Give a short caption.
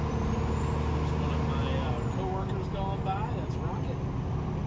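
Semi truck's diesel engine running steadily under way, heard inside the cab with road noise.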